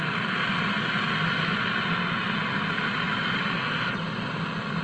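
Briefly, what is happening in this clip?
Gas brazing torch flame running steadily, a loud hissing roar with a tonal hum, as a refrigerator's charging valve is brazed onto its copper tubing.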